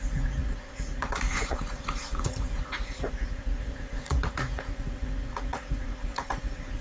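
Computer mouse clicking: several separate sharp clicks, including a close double click about halfway through, over a faint steady electrical hum.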